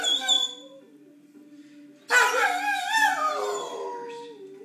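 Weimaraner 'talking' for the ball: the end of one moaning howl, then a pause, then about two seconds in a long drawn-out howling moan that wavers up and down and slowly sinks in pitch. It is the dog's demand for the ball.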